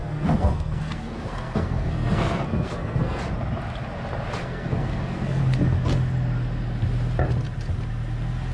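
Boat motor running steadily, with occasional short knocks over it.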